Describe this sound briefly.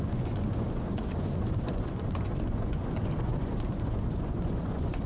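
Typing on a low-profile computer keyboard: irregular key clicks, a few sharper than the rest, over a steady bed of light rain and crackling fire.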